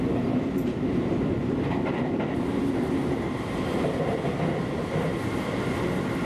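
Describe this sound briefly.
Seibu Railway electric commuter train running steadily, heard from inside the car: a continuous rumble of wheels on rail with clatter over the rail joints and a faint steady high whine.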